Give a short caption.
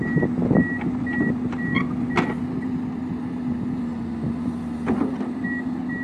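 Komatsu PC200 hydraulic excavator's diesel engine running under load as it climbs onto a low-bed truck, with clanks and knocks from its steel tracks on the ramps and deck.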